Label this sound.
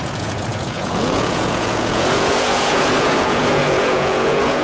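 drag car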